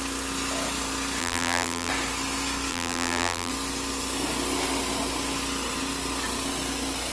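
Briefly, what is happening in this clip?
Pressure washer running steadily, its water jet hissing against a truck cab.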